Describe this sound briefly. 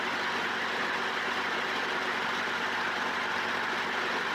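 A motor running steadily: an even, unchanging hum with several held tones over a broad hiss.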